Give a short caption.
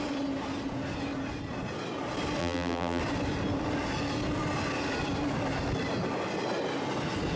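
Union Pacific intermodal freight train running past close by.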